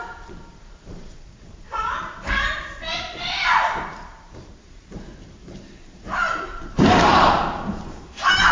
wuppertal, kurt-drees-str, opera
inside the opera, during the performance of the dance piece komm tanz mit mir by the pina bausch ensemble
soundmap nrw - social ambiences and topographic field recordings